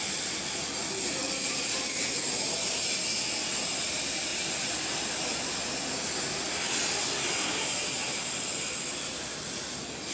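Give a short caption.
Robotic TIG (argon arc) welding torch.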